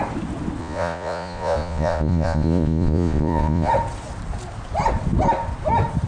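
Puppies yapping in short, high calls as they wrestle over a stick, a handful of quick yaps coming mostly in the second half.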